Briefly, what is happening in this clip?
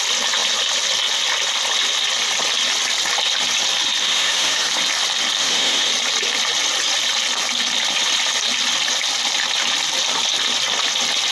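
Asian sea bass (barramundi) deep-frying in hot oil in a steel wok: a steady sizzle with dense small crackles and pops.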